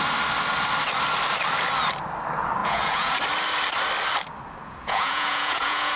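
Cordless drill boring holes in a PVC pipe: three runs of the motor, each a steady whine, with short breaks between them and the pitch rising as the drill spins back up.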